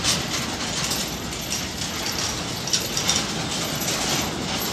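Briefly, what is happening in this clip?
Freight train of orange Wascosa hopper wagons rolling past at steady speed: a continuous rumble of steel wheels on the rails, broken by frequent sharp clicks and clatter of wheels over rail joints.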